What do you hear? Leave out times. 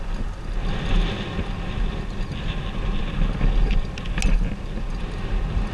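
Specialized Enduro full-suspension mountain bike descending a dirt flow trail, heard from a helmet camera: a steady rush of wind buffeting the microphone over the rumble of tyres on dirt.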